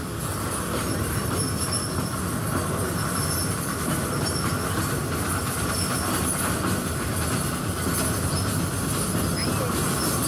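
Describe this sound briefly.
Container freight train's wagons rolling past at close range: a steady rumble and clatter of wheels on the rails.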